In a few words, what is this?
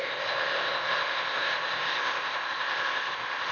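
lathe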